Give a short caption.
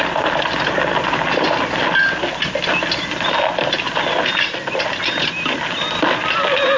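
Horses' hooves clopping and horses milling about as a troop of cavalry rides in, under a hubbub of men's indistinct voices and shouts.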